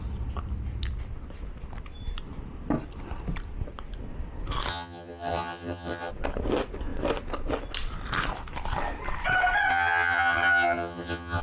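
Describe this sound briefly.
Crunching and chewing of deep-fried crispy chicken feet, bones and all, with sharp crunches all through.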